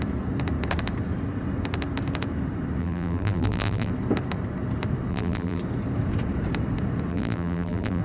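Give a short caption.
A road vehicle driving along, heard from inside the cabin as a steady low engine and road noise.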